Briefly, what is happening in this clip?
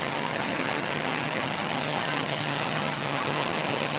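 Steady rushing of water, an even hiss that does not change.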